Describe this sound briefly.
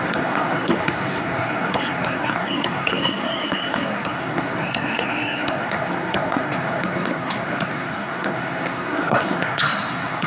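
A football being juggled and tapped by foot on an outdoor hard court: a string of light, irregular taps.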